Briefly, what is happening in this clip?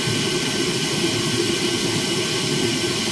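Quick TR1300A hot air station's handpiece blower running steadily: a fairly quiet rush of hot air with a faint steady whine under it.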